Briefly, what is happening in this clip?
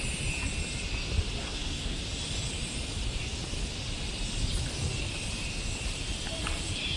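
Steady, high-pitched hiss of an outdoor insect chorus, with a few faint clicks.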